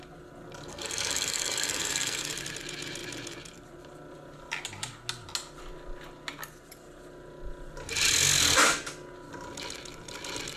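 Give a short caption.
Late-1940s Merrow A-3DW-3 industrial overlock machine run slowly in short bursts, stitching and trimming the edge of three layers of oiled cloth.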